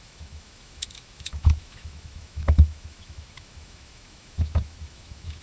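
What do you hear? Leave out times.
Hands working on ATV wiring with pliers: scattered light clicks and handling rustles, broken by several short dull thumps.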